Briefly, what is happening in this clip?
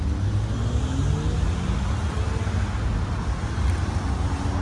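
An engine running with a steady deep hum.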